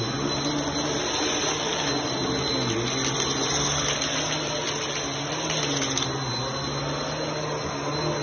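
Bissell bagless upright vacuum cleaner running steadily on carpet, being pushed back and forth. Its motor hum sags slightly in pitch for a moment several times, about once every two to three seconds.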